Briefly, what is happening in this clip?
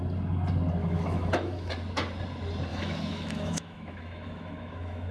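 Hitachi Zaxis 210 excavator's diesel engine running steadily under load as it digs and lifts wet mud, with a few sharp knocks from the machine.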